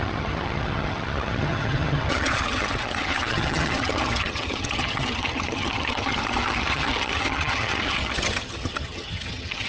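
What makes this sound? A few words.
bicycle tyres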